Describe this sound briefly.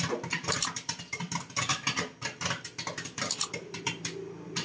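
Popcorn kernels popping rapidly inside a covered aluminium pot on a gas burner, the pot being shaken so the kernels rattle against the metal.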